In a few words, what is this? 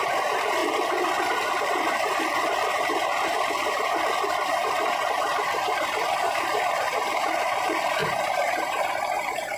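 tow truck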